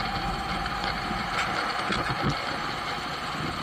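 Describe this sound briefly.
Moto Guzzi V85 TT's air-cooled transverse V-twin running steadily in sixth gear at about 60 km/h, faint.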